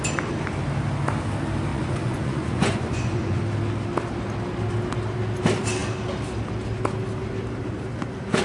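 Tennis ball machine running with a steady motor hum, firing a ball with a sharp pop about every three seconds. A fainter racket strike sounds from across the court between shots.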